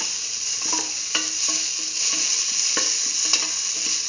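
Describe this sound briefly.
Onion pieces sizzling as they sauté in hot oil in a steel pan. A spatula scrapes and taps against the pan again and again as they are stirred.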